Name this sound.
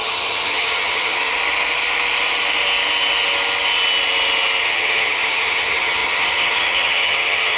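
angle grinder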